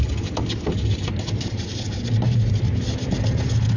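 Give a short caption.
Steady rubbing and scrubbing noise with a few sharp clicks, from degreaser being worked over a car's engine bay.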